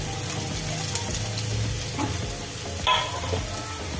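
Chopped onions sizzling steadily in hot oil in a kadhai over a lowered gas flame, being shallow-fried. A single sharp clank about three seconds in.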